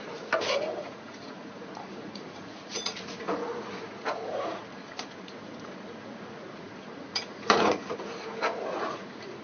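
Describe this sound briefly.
Metal wire-mesh spider strainer clinking and scraping against an aluminium pot and a steel colander as parboiled potato sticks are scooped out of hot water and tipped out to drain.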